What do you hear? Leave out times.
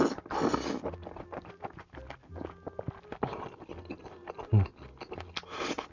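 Close-miked eating.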